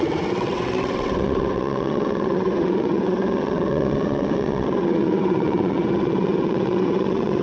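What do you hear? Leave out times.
Drill running a cheap 2-inch hole saw through wooden roof decking boards to cut vent holes.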